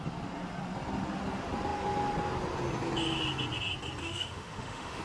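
Tata truck's diesel engine running with a steady low rumble, and a short run of high beeps about three seconds in.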